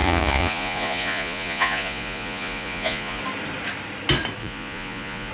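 Hot oil with browned garlic and chili flakes poured over a pan of gravy as a tempering, sizzling steadily, then dropping away about half a second in. A few light clinks of cookware follow, the last one the sharpest.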